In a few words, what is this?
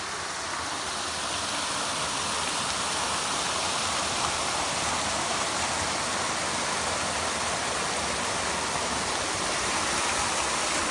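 waterfall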